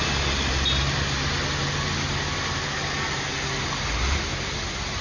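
Heavy tanker truck's diesel engine running low and steady as it creeps down a steep hairpin bend, over a steady hiss of road and outdoor noise. A short sharp click about half a second in, and the engine rumble swells slightly near the end.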